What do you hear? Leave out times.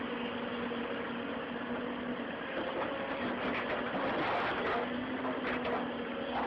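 A construction machine's engine running steadily with a constant hum.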